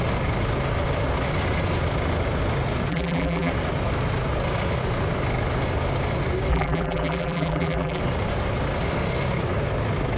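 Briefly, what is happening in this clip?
Go-kart engine running steadily under racing load, heard from on board the kart.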